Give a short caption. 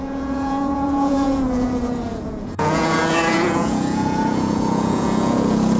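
Racing go-karts running on track. A kart's motor note slowly drops in pitch.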